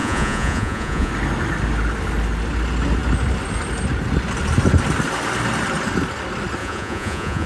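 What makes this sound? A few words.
truck engine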